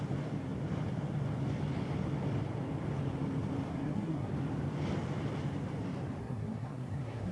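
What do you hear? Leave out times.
Steady low engine drone under a rush of wind and water, as heard aboard a boat on open water. A few faint, brief higher sounds rise over it.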